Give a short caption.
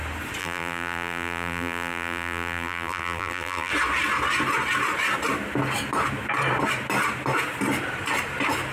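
Steel spoon stirring and scraping chopped garlic and green chillies frying in oil in a metal pan: quick rhythmic clinks against the pan over a sizzle.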